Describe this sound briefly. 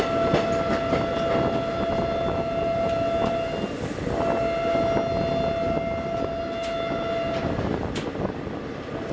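Electric locomotive horns sounding in long, repeated blasts over the steady running noise and wheel clatter of two express trains passing side by side on parallel tracks.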